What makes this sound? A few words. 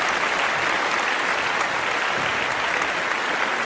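applause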